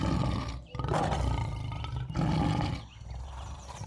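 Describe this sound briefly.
Lion roaring.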